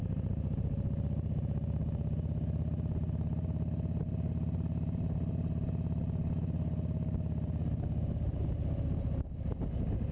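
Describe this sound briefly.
Kawasaki Vulcan Voyager VN1700's V-twin engine running steadily at cruising speed, with wind rush, its note rising slightly and easing off again.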